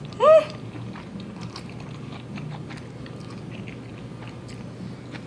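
A loud slurp of Buldak spicy instant noodles right at the start, then a short hum of the voice half a second in that goes up and back down. After that comes quiet chewing of the noodles, with faint small mouth clicks.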